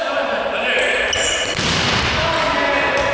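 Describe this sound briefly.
Indoor futsal game: the ball being kicked and bouncing on the hall floor and players calling out, all echoing in a large sports hall.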